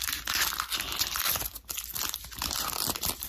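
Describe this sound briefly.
Pokémon TCG booster pack's foil wrapper being torn open and crinkled in the hands.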